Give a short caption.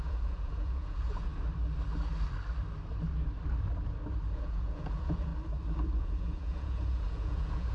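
Wind buffeting the microphone and water rushing along a sailboat's hull under way: a steady deep rumble with a hiss above it and a few faint knocks.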